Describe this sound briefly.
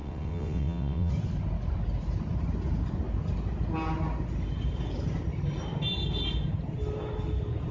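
Steady low rumble of street traffic and engines, with a few short horn toots and brief snatches of voices.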